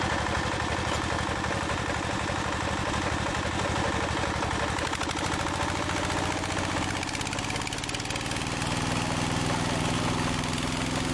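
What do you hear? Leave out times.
Single-cylinder diesel engine of a two-wheel hand tractor running.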